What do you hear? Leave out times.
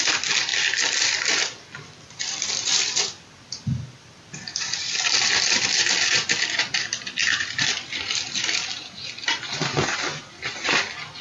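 Paper inserts and a plastic CD case being handled.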